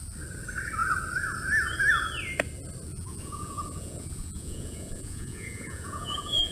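Forest ambience of several birds chirping and whistling: warbling calls and two downward-sliding whistles, over a steady high hiss and a low rumble. It cuts off abruptly near the end.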